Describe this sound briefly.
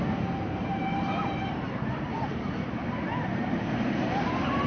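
Inverted roller coaster train running along its steel track, a steady rushing rumble.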